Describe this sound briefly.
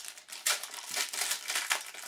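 Foil wrapper of a hockey card pack being torn open and crinkled in the hands.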